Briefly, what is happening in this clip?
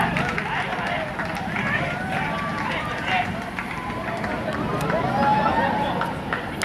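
Baseball players and spectators shouting and cheering at a game-winning run, many voices overlapping.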